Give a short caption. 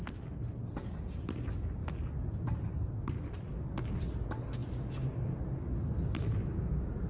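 A ball being hit against a wall again and again.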